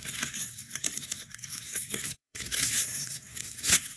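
Clear plastic shrink-wrap being torn and crinkled off a box: a dense run of crackles and sharp rips, broken by a short silent gap a little over two seconds in.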